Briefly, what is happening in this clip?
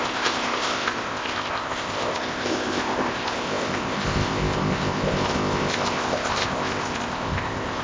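Sea swell washing and sloshing against the rock walls inside a sea cave, rising and falling in a few slow surges.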